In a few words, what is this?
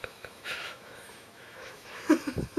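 laughter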